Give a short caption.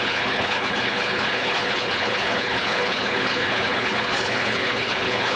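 Small roughing gouge cutting a spinning cherry-and-maple spindle blank on a wood lathe: a steady rough shaving hiss over the hum of the running lathe.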